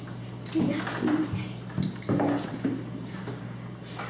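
Metal clinking of a belay device and carabiner as the rope is pulled through to take in slack for a climber, in several short rattles over a steady low hum.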